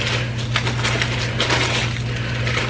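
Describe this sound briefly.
Small plastic bags crinkling and rustling as bagged hair bows are rummaged through and handled, in irregular crackles over a steady low hum.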